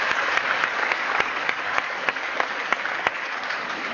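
Audience applauding, a dense steady clapping. Over it, a run of sharp, evenly spaced claps or knocks about three a second stops about three seconds in.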